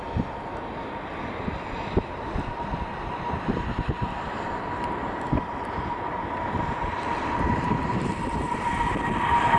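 Boeing 777F freighter's twin GE90 turbofan engines at takeoff thrust: a steady jet roar with a whining fan tone. It grows louder as the aircraft climbs toward and past the microphone, most sharply near the end, with a few low thumps along the way.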